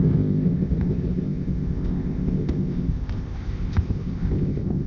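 Wind buffeting the microphone on a sport-fishing boat at sea, with water sloshing along the hull and a few faint ticks.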